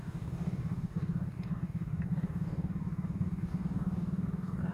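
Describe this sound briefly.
A small engine running steadily, a low even drone.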